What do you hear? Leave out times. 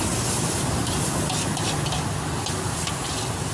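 Metal ladle clinking and scraping against a steel wok while stir-frying noodles and greens: a dozen or so irregular sharp clicks over a steady background hiss.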